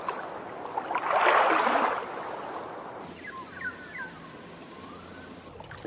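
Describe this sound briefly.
Ducks quacking and calling.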